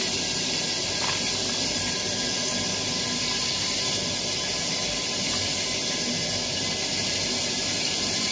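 Steady hiss of chicken frying in oil in a covered pan, with one light click near the start.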